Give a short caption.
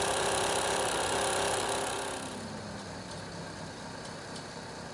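The Renault Premium 320dCi truck's diesel engine running with its hydraulics driving the truck-mounted crane.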